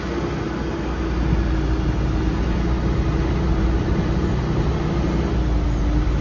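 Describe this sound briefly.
A car driving on an unpaved forest road.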